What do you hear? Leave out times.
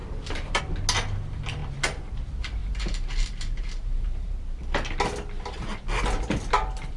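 Metal clinks, clicks and knocks from a bicycle in a repair stand as its rear wheel is taken out, over a steady low hum.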